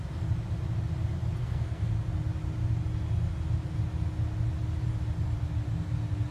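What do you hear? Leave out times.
Steady low rumble from inside a pushback tug's cab as it pushes an Airbus A380 back, mixed with the A380's two outboard engines (1 and 4) running at idle. A steady hum sits over the rumble and drifts slightly in pitch.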